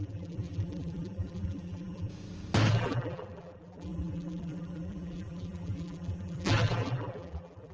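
Two shots about four seconds apart from a Colt 1860 Army open-top black-powder revolver with a 5-inch barrel, loaded with .451 round balls over 30 grains of FFF Triple Seven, each shot trailing off in a short echo. A generator hums steadily underneath.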